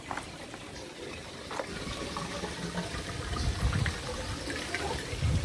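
Wet concrete mix poured and scooped from a plastic bucket into baluster molds, with small knocks throughout, low thumps about three and a half seconds in, and a heavier thump near the end.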